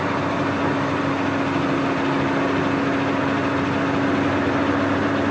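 Steady, even hum over a faint hiss, unchanging throughout: background machine or electrical noise in the room.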